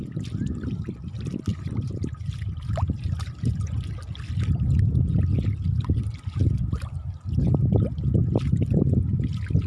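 Shallow water splashing and trickling as a dog's paws wade through it on a wet tidal flat, with many short splashes over a heavy low rumble. The splashing grows louder and busier about three quarters of the way in.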